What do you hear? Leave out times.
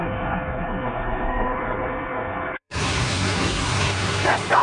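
Towboat engine running at speed with a steady low hum, under the hiss of water spray and rushing wind.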